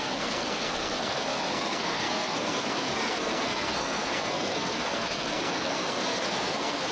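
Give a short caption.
Muddy flash-flood water rushing and churning down a gully in a steady, loud, unbroken rush.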